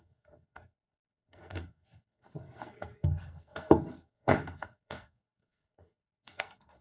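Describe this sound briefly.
Littmann stethoscope parts handled on a wooden table: scattered clicks, knocks and rubbing of metal and rubber pieces.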